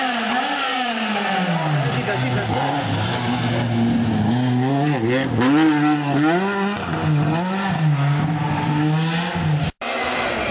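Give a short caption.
Rally car engines at full throttle.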